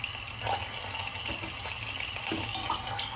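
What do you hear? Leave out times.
Chopped green peppers simmering in a shallow layer of water in a non-stick pan.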